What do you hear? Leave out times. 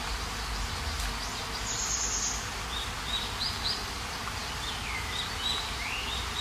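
Birds chirping over a steady hiss of rain.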